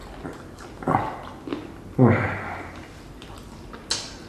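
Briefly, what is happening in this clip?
Close mouth sounds of a person eating fried chicken: wet chewing and repeated lip-smacking clicks.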